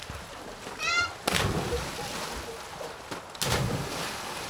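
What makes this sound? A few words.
splash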